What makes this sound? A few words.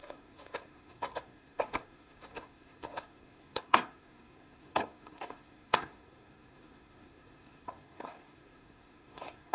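kitchen utensils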